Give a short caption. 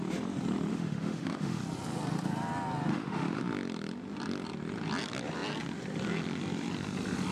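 Several dirt bike engines revving and running over the course, their pitch rising and falling repeatedly as the riders throttle on and off.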